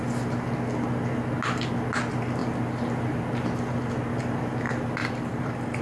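A small dog foraging for food on a fabric feeding mat: a few faint sharp clicks, in two pairs about half a second apart, over a steady low hum.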